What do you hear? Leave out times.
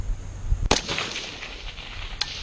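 Three shots from a 6.5 Grendel AR-15 rifle with a tanker muzzle brake, fired semi-automatically at an uneven pace.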